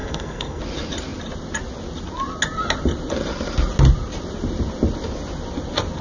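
Small clicks and taps of an LED lamp being worked into a dial-lamp socket inside a Pioneer SX-626 receiver's chassis, with a louder knock about three and a half seconds in and a couple of sharp clicks near the end.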